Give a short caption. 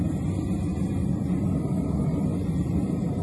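Propane torch, fed by a hose from a propane tank, burning with a steady, loud rushing noise.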